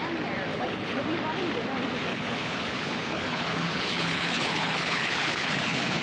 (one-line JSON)
{"title": "Rue Sainte-Catherine O, Montréal, QC, Canada - Peel Street", "date": "2020-12-30 16:26:00", "description": "Recording at the corner of Peel St and Saint-Catherine St. There is a bit more chatter from pedestrians and continuous cars travelling through the snowy conditions. This would be a usual time in which traffic would increase had workplaces been on regular schedules and opened.", "latitude": "45.50", "longitude": "-73.57", "altitude": "50", "timezone": "America/Toronto"}